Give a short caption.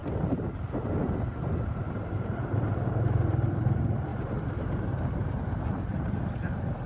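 Motorbike engine running steadily while riding over a dirt road, with wind buffeting the microphone.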